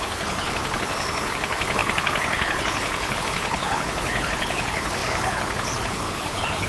dawn in Munnar - over the valley 6
This was it. Hope you like this audio trip over the valley of Munnar